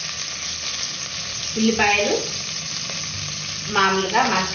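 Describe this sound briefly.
Green chillies sizzling in hot oil in a stainless steel pressure cooker, a steady frying hiss.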